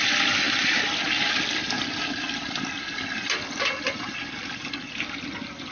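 Water poured from a metal pan into an empty aluminium cooking pot: a steady splashing pour that slowly grows quieter. Two light clinks about three and a half seconds in.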